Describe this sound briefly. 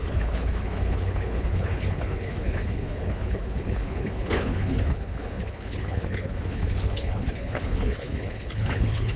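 Outdoor street ambience in a paved town square.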